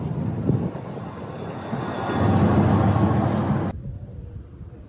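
Rumble of a train running on the rails, heard from a moving train; it grows louder, then cuts off suddenly about four seconds in, leaving much quieter background noise.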